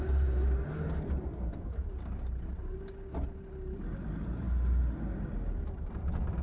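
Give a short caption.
Land Rover Defender Td5's five-cylinder turbodiesel engine running at low speed while the vehicle crawls over a rough off-road track. Scattered knocks and rattles come from the body and suspension.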